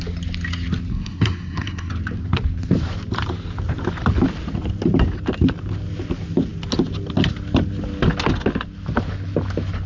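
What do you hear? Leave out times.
Steady low hum of a bass boat's electric trolling motor. In the first part it is broken by a few short rushing noises, and later by a run of sharp knocks and clatters on the fibreglass deck.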